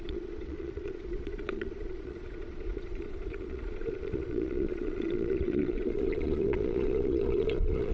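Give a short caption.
Muffled underwater noise picked up through an action camera's waterproof housing.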